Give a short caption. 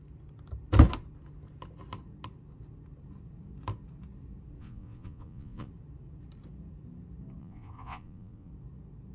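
Scattered light clicks and knocks of small plastic and metal parts being handled: a fuel pump housing and a threaded sensor.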